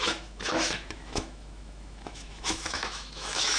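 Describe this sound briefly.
Glossy photobook pages and card cover handled and turned: a series of crisp paper rustles and flaps.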